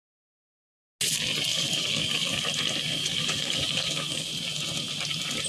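A pot of milky bulgur porridge simmering on the stove: a steady bubbling hiss with small scattered pops. It starts suddenly about half a second in, after silence.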